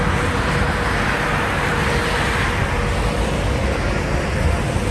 Sound effects > Vehicles
Car passing by in highway